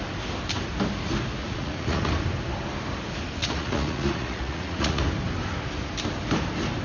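Wetry M1050 CNC waste stripping machine running, with a steady rumble and irregular sharp clacks and knocks from its moving stripping head and sheet carriage.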